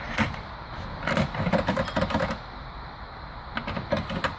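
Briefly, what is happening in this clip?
Aiwa XK-S7000 cassette deck being handled by hand.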